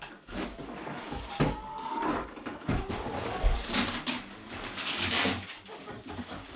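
Cardboard boxes being handled and one slit open with a knife: knocks and scraping, with rustling, tearing bursts about four and five seconds in. An ISA Brown hen gives a short high call about two seconds in.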